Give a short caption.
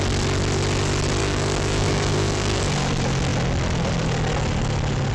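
Racing kart engine running hard on a lap, picked up loud from on board.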